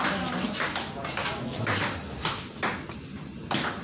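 Celluloid-type table tennis ball clicking on the table and off rubber paddles in a rally: a string of sharp, separate taps, coming about every half second in the second half.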